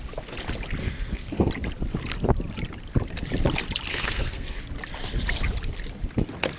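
Sea water lapping and slapping irregularly against a kayak's hull, with wind noise on the microphone.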